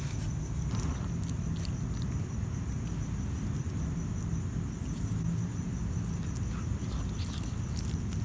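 Cat chewing on a rat, scattered wet clicks and crunches as it bites into the carcass. Over a steady, fast-pulsing high cricket trill and a low, continuous rumble.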